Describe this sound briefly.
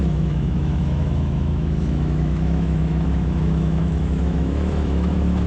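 Polaris RZR side-by-side's engine running steadily under the driver, its pitch rising and dipping a little with the throttle as it works along a rocky trail.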